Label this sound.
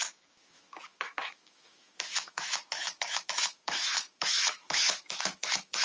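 paint spreader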